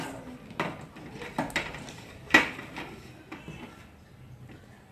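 Handling noise from a plastic-bodied LED tube light and wires being moved and knocked on a tabletop: a string of short knocks and clatters, the loudest about two and a half seconds in, fading to faint rustles after about four seconds.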